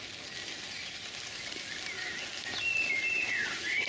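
Small birds chirping and whistling outside, a series of short gliding notes that grow busier in the second half, over a light steady hiss. A short sharp note or click stands out near the end.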